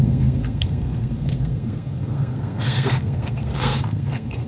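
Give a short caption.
A person chewing mouthfuls of soft baked spaghetti squash strands, with many short wet clicks and smacks of the mouth, over a steady low hum.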